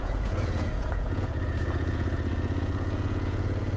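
Yamaha Super Tenere's parallel-twin engine running steadily under way as the adventure bike rides along a gravel road.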